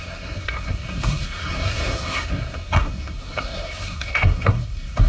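Handling noise from reassembling a Weka core drill: scattered clicks and knocks of metal parts as the motor housing is turned on the gearbox and the side handle is fitted, with a few louder knocks near the end.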